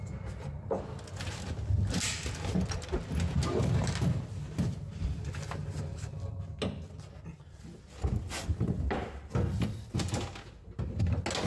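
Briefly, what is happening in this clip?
Irregular knocks, clunks and rustling of a wiring loom being handled and pushed along the inside of a stripped car's roof and door pillar.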